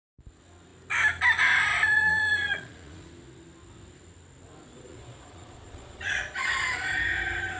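A rooster crowing twice: one crow about a second in and a second after about six seconds, each lasting about a second and a half.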